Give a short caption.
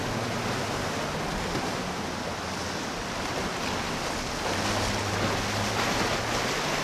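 Outboard engines of a center-console boat running through rough water, their pitch rising and falling with the throttle, over steady surf and wind buffeting the microphone.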